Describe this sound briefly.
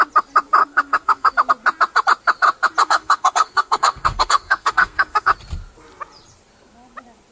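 Chukar partridge giving its rally call.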